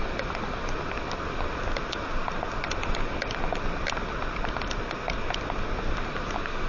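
Rain falling: a steady hiss with scattered, irregular drop hits pattering.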